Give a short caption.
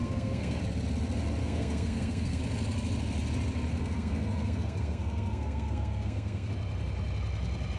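Empty ore train of TasRail DQ class diesel locomotives and ore wagons running past with a heavy, steady engine drone.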